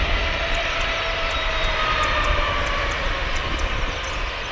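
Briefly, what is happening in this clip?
Airbus A330-200's Rolls-Royce Trent 772B turbofan engines running at taxi power as the airliner taxis and turns to line up, a steady jet whine over a low rumble.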